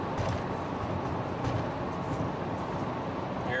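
Steady road and engine noise inside the cabin of a 1996 Mercury Mystique cruising at about 68 mph. A man's voice comes in just before the end.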